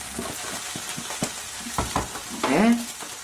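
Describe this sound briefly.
Peppers, onion and tuna sizzling in a frying pan, with a wooden spoon scraping and knocking as chopped hard-boiled egg is tipped in from a plastic tub.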